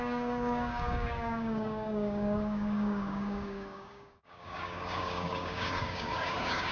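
A model aircraft engine running at a steady pitch that drops about half a second in and keeps sliding lower. An abrupt cut about halfway through gives way to rougher, noisier model aircraft engine and propeller sound.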